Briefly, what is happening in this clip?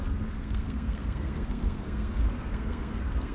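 Outdoor snowfall ambience: a steady hiss like light rain from wet snow falling, over a low, fluttering wind rumble on the microphone.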